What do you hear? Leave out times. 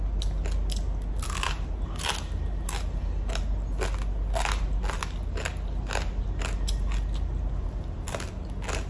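Crisp toasted bread roll crunching as it is bitten and chewed, in many irregular crunches, with a low steady hum underneath.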